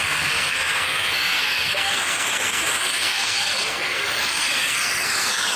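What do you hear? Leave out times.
SAB Avio Lizard radio-controlled jet's model turbine engine running at high thrust.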